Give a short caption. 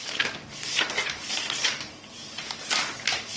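Book pages being leafed through: a run of short paper rustles.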